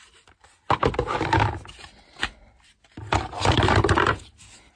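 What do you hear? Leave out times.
Hard plastic parts of a large Lego Galidor piece being handled and pried apart.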